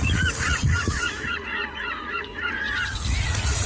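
A flock of birds calling: many short calls overlapping, each rising and falling in pitch, thinning out after about three seconds.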